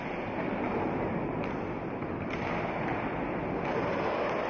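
Roller hockey in play in a sports hall: a steady hum of crowd noise and quad skate wheels rolling on the floor, with a few sharp clacks of sticks striking the ball. The noise swells a little under four seconds in.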